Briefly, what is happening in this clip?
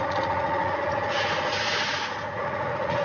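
Automatic pouch-packing machine with a four-head load-cell weigher running.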